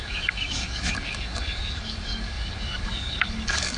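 Hooked zander splashing at the water surface beside the boat, a short splash near the end just after a sharp click, over a low steady rumble.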